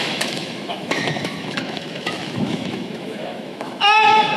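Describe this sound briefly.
Badminton rally: sharp racket strikes on the shuttlecock, sounding in a large hall.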